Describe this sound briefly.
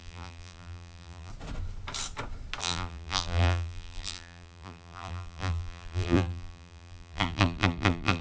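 Hand tools working on a UTV's steel front suspension as the spindle bolt is loosened: irregular metallic clicks and knocks.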